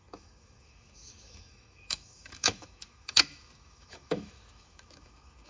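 Pliers clicking against metal while squeezing a hose clamp on a turbo coolant line: four sharp clicks between about one and a half and four seconds in, the third the loudest.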